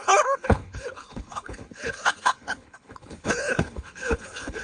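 Young men laughing and shouting, broken up by a few short sharp knocks.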